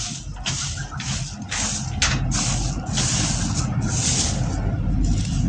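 Wheat grains rustling in repeated short swishes as they are spread and picked over by hand on a plastic sheet, over a steady low wind rumble on the microphone.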